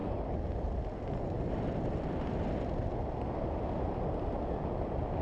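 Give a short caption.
Air rushing over the camera's microphone during a skydive descent: a loud, steady wind rumble.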